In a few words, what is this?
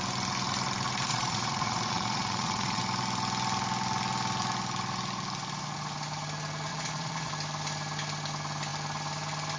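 toy steam engine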